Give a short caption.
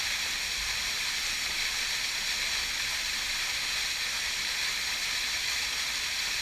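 Small waterfall pouring into a plunge pool: a steady rushing hiss of falling water and spray, heard through a GoPro's waterproof housing.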